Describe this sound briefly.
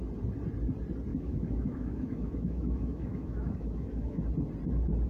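Low running rumble of a moving train heard from aboard a coach.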